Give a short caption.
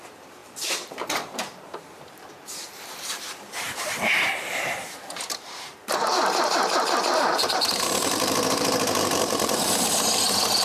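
A 1977 Toyota Celica TA22's four-cylinder engine on its first start after about 30 years.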